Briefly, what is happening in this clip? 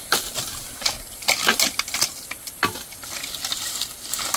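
Dry branches and twigs crackling, snapping and rustling as they are picked up and stacked onto a pile of firewood, in scattered sharp clicks.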